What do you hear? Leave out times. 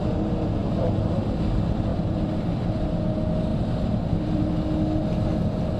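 Excavator engine and hydraulics working under load, heard from inside the operator's cab, the engine pitch shifting as the machine swings and dumps soil.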